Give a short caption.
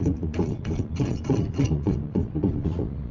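Light clicks, taps and clinks of small hardware (lock washers, threaded knobs) and sheet-metal mount parts being handled and fitted together.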